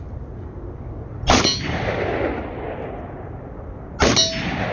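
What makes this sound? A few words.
rifle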